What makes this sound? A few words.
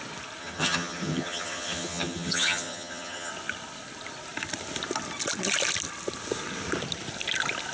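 fish splash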